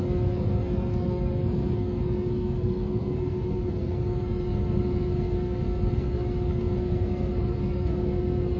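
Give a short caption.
Steady cabin noise inside an Airbus A320neo airliner on the ground: an even low rumble with a constant hum and a few fainter steady tones above it.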